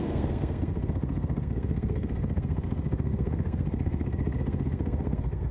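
Supermoto motorcycle's engine running at low revs under the rider, its rapid firing pulses plainly heard. The sound dips briefly near the end.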